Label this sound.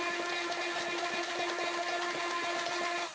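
immersion blender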